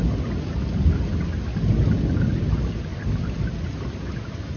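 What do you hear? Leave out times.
Summer thunderstorm.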